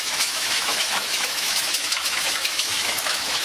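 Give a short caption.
Heavy downpour of rain and hail hitting lawns, pavement and the street: a dense, steady hiss speckled with small hits.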